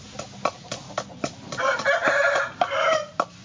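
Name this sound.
mortar and pestle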